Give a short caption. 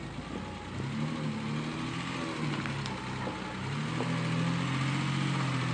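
Unimog engine working at crawling speed over rocks.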